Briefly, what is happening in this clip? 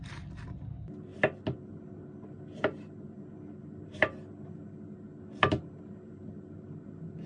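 Kitchen knife slicing strawberries on a wooden cutting board.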